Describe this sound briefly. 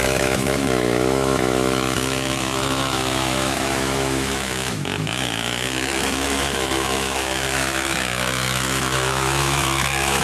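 ATV engine revving hard as the quad churns through a mud pit with its tyres spinning and throwing mud. The engine pitch rises and falls with the throttle.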